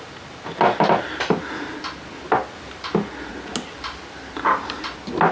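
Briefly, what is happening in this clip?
Irregular clicks, taps and light knocks of small metal parts being handled and fitted into a Crosman 357 pellet pistol's frame.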